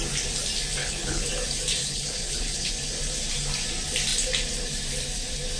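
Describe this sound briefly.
Water from a bathroom sink tap running into the basin over rinsing hands, a steady rush.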